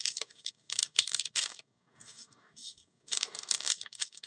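Trading cards being handled and laid down on a playmat: quick papery flicks and rustles in two short bursts, with a pause between them.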